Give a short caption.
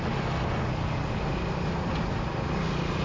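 Motorcycle engine running steadily while riding, with road and wind noise rushing on the microphone.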